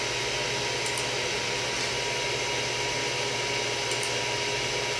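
Steady whir of the Creality CR-10S 3D printer's cooling fan at the front of the machine, running constantly and loudly enough that the owner apologises for it. Two faint clicks about a second in and about four seconds in.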